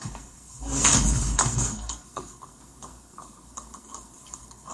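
A sharp knock, then about a second of loud rustling clatter as things are handled at a table, followed by faint light clicks of a utensil stirring a drink in a plastic cup.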